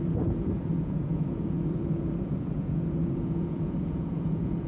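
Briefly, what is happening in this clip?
Cabin noise inside an Airbus A320 taxiing on its engines: a steady low hum over a constant rumble, with an occasional light bump from the wheels.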